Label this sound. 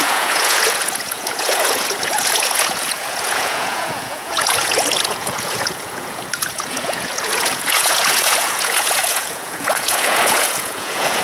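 sea waves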